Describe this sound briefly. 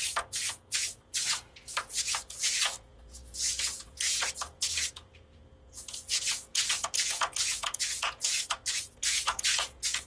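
Hand string winder cranking the tuning pegs of a Gibson Les Paul to wind on a new string, with the string rubbing on the headstock: runs of fast clicking and scraping, broken by a few short pauses.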